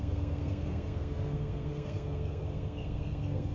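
Steady machine hum from a bakery's conveyor bread oven running, with a couple of held tones over a low rumble.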